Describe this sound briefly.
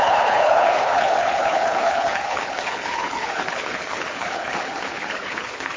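A large concert audience clapping and cheering, with whoops over the applause.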